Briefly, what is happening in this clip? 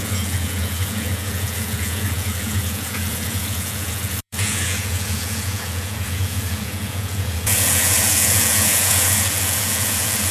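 Eggplant and pork simmering in sauce in a wok: a soft sizzling hiss over a steady low hum, with a few light clicks.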